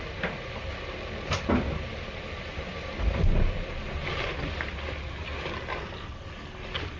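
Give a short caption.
Ground beef sizzling in a pressure-cooker pot with a splash of vinegar just added, stirred with a wooden spoon that knocks and scrapes against the pot now and then.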